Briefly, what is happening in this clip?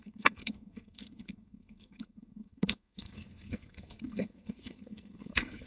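Close-up chewing of a mouthful of soft-shell crab spider hand roll: quiet, irregular mouth clicks and smacks, with a few louder ones.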